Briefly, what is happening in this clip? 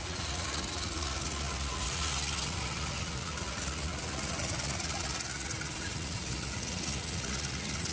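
Diesel locomotive hauling a container freight train.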